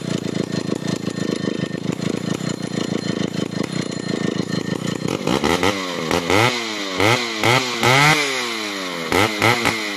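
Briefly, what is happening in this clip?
Large Stihl two-stroke chainsaw running at idle, not cutting.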